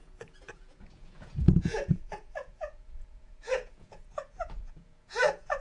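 A man laughing so hard he can barely breathe: runs of short, high-pitched squeaking laughs, with a thump about one and a half seconds in.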